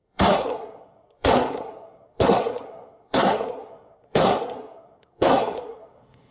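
Six 9mm shots from a Glock 17 pistol, spaced about a second apart, each dying away in a long echo.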